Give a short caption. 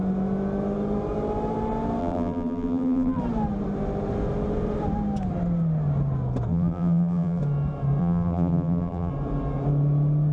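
Onboard sound of a car's engine lapping a race track at full loudness. The revs climb steadily under acceleration.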